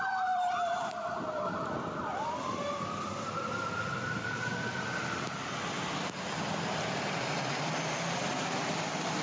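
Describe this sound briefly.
Fire truck sirens.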